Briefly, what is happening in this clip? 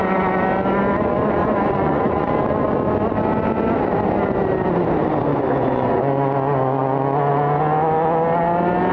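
TKM two-stroke kart engine at full racing revs, heard onboard.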